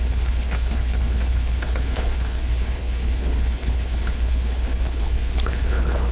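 Computer keyboard typing: a run of light, irregular keystroke clicks as a two-word label is typed, thinning out after about two and a half seconds with a few more clicks near the end, over a steady low hum.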